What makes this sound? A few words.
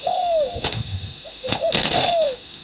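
dove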